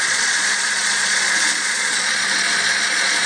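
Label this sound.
CNC router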